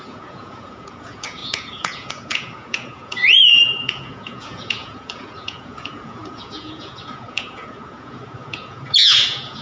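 A caged green parakeet calls: a loud rising whistle about three and a half seconds in and a harsh falling screech near the end, with a run of sharp clicks between the first seconds and the whistle.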